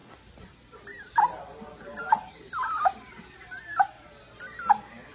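A dog whining: a run of about six short, high-pitched whimpers, each dropping in pitch, starting about half a second in.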